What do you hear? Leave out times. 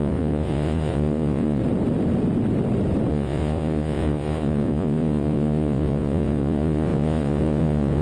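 Flex-wing microlight trike in cruise flight: its engine and propeller drone steadily, with wind rushing over the open cockpit and the microphone.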